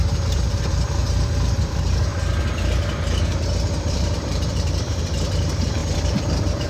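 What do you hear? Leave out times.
Cessna 185 amphibian's six-cylinder piston engine and propeller running steadily while the plane taxis, heard inside the cabin as a loud, even drone.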